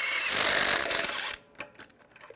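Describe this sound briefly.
Cordless impact wrench spinning lug nuts off a truck wheel, in three bursts.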